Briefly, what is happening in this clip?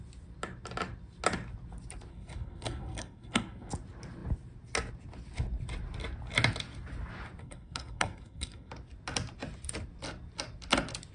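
Small screwdriver turning out the screws of a laptop's copper heat-pipe heatsink: faint, irregular light clicks and ticks of metal on metal, with a few louder clusters.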